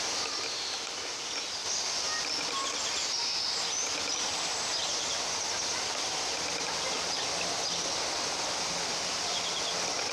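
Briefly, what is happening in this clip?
Outdoor ambience with a steady high chorus of birds chirping.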